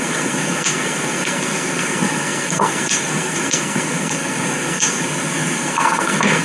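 Irregular small sharp clicks and ticks of a small screwdriver and small RC axle parts being handled while a screw is driven, with a louder knock and a quick run of clicks a little before the end.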